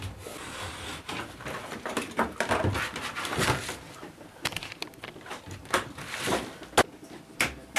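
Thin cereal-box cardboard handled on a wooden workbench: rustling and sliding of the sheets, then several sharp clicks and knocks.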